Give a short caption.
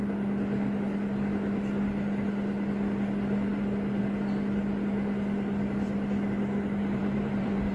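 A steady low hum over a faint hiss, like a small fan or motor running.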